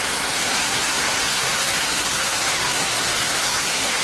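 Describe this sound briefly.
Steady rain on a window pane, an even hiss of many drops.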